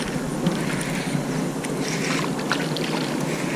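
A hooked bass splashing and thrashing at the water's surface as it is fought on rod and line, with the loudest splashing near the end.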